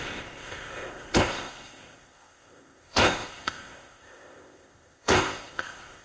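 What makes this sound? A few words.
rifle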